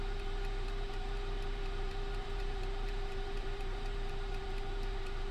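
Countertop air fryer combo oven running while it bakes: a steady fan hum with one constant tone over a low drone, unchanging throughout.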